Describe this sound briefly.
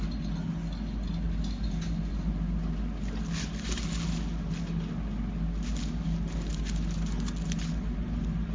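Rabbit nibbling and rustling fresh leafy greens, with irregular short crunchy clicks, over a steady low hum.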